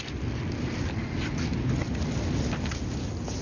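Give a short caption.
Footsteps crunching irregularly over dry ground, over a steady low rumble.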